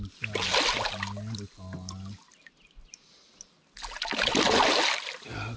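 A hooked fish splashing and thrashing at the water's surface beside a canoe, in two bursts: one about half a second in and a longer one from about three and a half seconds in.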